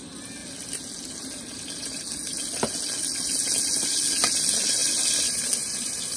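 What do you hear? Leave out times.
Food cooking on a camp stove.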